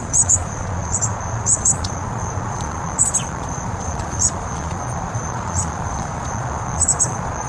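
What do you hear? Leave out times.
Insects calling: a steady high-pitched trill throughout.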